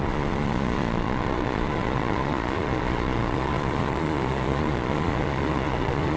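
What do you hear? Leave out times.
HGV lorry's diesel engine running steadily at low speed, heard from inside the cab as a constant low hum with road noise.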